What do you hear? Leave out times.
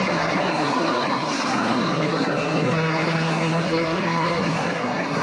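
Diesel engine of a large rigid mining dump truck running steadily as the truck drives away, its low hum slowly fading.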